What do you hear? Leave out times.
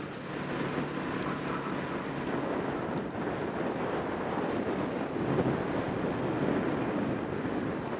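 Racing kart heard from onboard at speed: its engine running hard under heavy wind noise on the microphone.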